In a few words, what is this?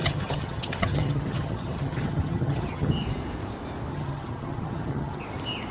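outdoor ambience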